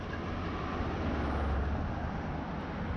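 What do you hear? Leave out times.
Road traffic: cars passing one after another on a wide multi-lane street, a steady wash of tyre and engine noise that swells and fades as they go by.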